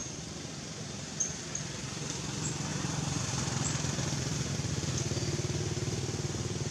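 An engine running steadily with a low rumble, growing louder about two and a half seconds in.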